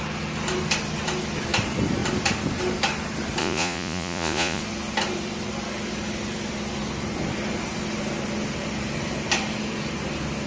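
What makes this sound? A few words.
metal clanks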